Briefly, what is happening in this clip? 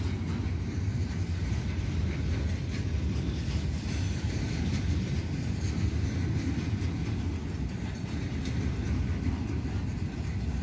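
Freight train of steel gondola cars rolling past at close range: a steady heavy rumble of steel wheels on the rails with clickety-clack over the rail joints.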